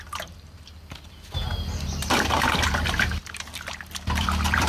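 A knife slices fresh bamboo shoots over a metal bowl of water, with wet cuts, clicks and slices dropping into the water. A steady low hum starts about one and a half seconds in, drops out for about a second and then returns.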